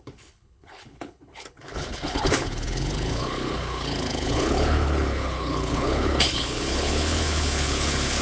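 Craftsman portable inverter generator's small engine started: a few clicks and knocks, then it catches about two seconds in and runs steadily. Its pitch wavers for a few seconds after it catches, and there is a sharp click about six seconds in.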